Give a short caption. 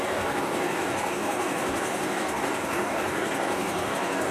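Ursus 1201 tractor's six-cylinder diesel engine running steadily under load while pushing hay, heard from the tractor with a constant rattle and vibration.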